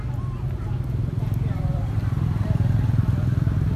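A motor vehicle's engine running steadily close by, a low pulsing rumble that swells a little about a second in, with faint distant voices chattering over it.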